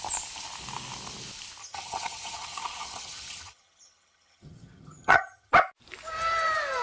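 Sprite fizzing and hissing as it is poured over ice and jelly into a glass for about four seconds. After a short silence a dog barks twice, sharp and loud, then gives falling whines near the end.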